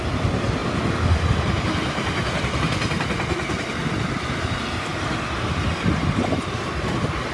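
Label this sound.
freight train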